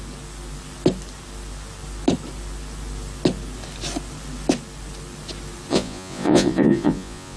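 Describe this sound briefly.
Footsteps on a hard street.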